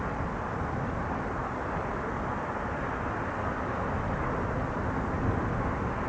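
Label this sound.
ambient noise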